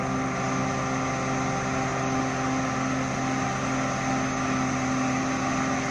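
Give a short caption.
Self-propelled snap bean harvester running steadily.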